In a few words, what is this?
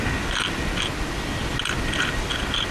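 gravel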